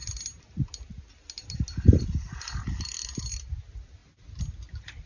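Spinning reel being cranked in short bursts to bring in a hooked fish, its gears and bail giving a whirring, ticking winding noise. Low rumbling thumps from wind or handling on the microphone run underneath, loudest about two seconds in.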